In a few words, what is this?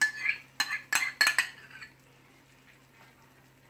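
spoon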